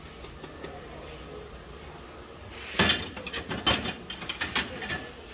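Metal tongs clattering on a steel baking tray as a baked bread is set down: one sharp clank about three seconds in, then a run of lighter clicks and taps lasting about two seconds, over a steady low background hum.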